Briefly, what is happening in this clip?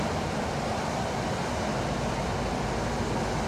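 Steady engine and road rumble of an articulated lorry on the move, heard from inside its cab.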